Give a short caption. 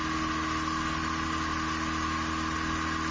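Gasoline engine running on a test stand, idling steadily.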